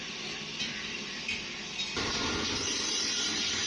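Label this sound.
grinding wheel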